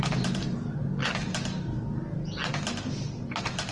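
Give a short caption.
Rose-ringed parakeet biting at its wire cage with its beak.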